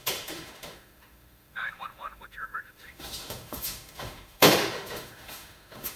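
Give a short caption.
Clicks and knocks from a corded telephone handset being handled.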